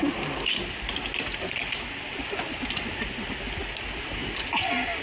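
Irregular metallic clicks and clinks of zip-line gear (carabiners, trolley and cable hardware), a few of them sharper and louder.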